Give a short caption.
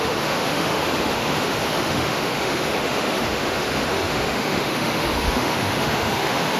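Mountain creek rushing over rocks, a steady even whoosh of running water.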